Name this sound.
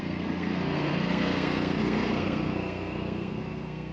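pulverizer mill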